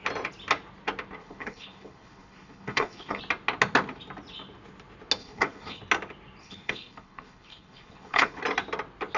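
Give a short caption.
Irregular metal clicks and clinks of a T-handle socket wrench loosening the nuts that hold a fuel pump motor in the top of a fuel tank.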